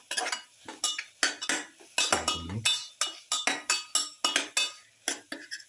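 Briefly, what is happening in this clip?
Perforated metal spatula scraping and clinking against a steel pan as an onion, tomato and spice masala is stirred, in quick irregular strokes.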